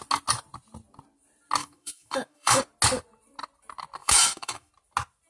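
Irregular clicks and knocks of a red fire-alarm pull station being handled to reset it after it was pulled, with one sharper knock about four seconds in.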